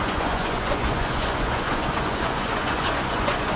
spring rain and thunder, early evening in the backyard
(Sony PCM D50)